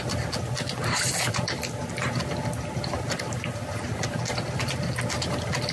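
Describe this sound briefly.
Close-up eating sounds of bibimbap and spicy marinated raw crab: steady wet chewing and small mouth clicks, with a few short, louder slurps.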